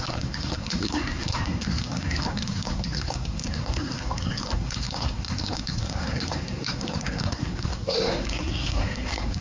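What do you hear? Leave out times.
Husky puppy lapping water from a bowl.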